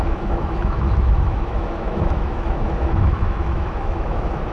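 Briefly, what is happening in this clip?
Riding a bicycle on an asphalt path: wind buffeting the action camera's microphone with an uneven low rumble, over the steady hum of the tyres rolling.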